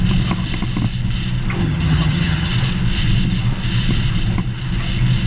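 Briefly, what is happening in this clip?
A vehicle driving steadily along a gravel dirt road: a constant engine hum under the rushing noise of tyres on gravel, with scattered small clicks and rattles.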